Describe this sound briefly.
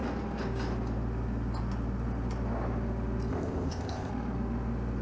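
Mini excavator's diesel engine running steadily.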